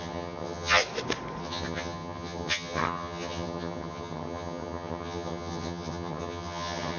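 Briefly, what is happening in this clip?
FrogTape painter's tape being peeled off the roll in short strips to line a stainless steel tumbler's rim.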